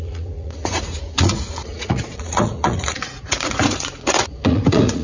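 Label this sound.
containers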